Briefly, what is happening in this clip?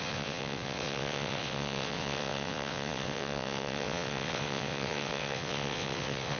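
Intermodal freight train's TTX double-stack well cars, mostly empty, rolling steadily past: the loud, continuous noise of steel wheels running on the rails.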